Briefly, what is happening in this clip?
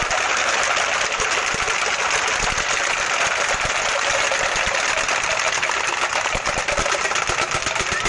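Many handheld wooden clappers and rattles (pataraka) clacking rapidly and without pause, the strokes of many players running together into one dense, steady clatter.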